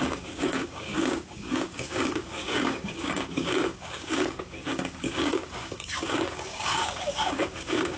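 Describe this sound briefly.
Close-up chewing of baked edible clay.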